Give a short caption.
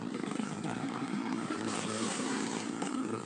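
Motorboat engine running steadily.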